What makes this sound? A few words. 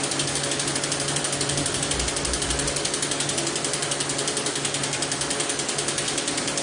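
bicycle freehub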